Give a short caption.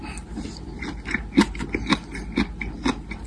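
A person chewing mouthfuls of Fukagawa-meshi (clam rice) close to the microphone.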